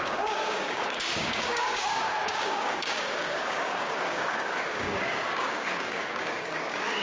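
Kendo sparring: sharp cracks of bamboo shinai and stamping feet on a wooden floor, several separate hits. Short shouted kiai come in among them.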